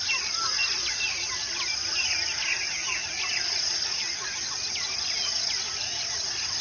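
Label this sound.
birds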